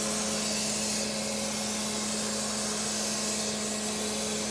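Crankshaft grinding machine running steadily: an even motor hum with a constant hiss from the spinning grinding wheel and flowing coolant.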